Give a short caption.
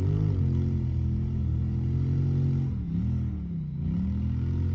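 Off-road Jeep engine running under load and revving.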